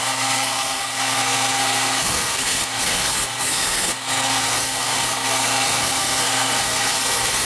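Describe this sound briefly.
Belt grinder running steadily with a steel tomahawk head, forged from a ball peen hammer, held against the moving abrasive belt, a constant motor hum under the rasp of the belt on the metal. The rasp dips and swells as the piece is moved across the belt.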